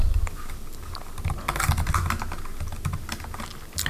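Typing on a computer keyboard: a run of light, irregular key clicks as a word is deleted and a new one typed in its place.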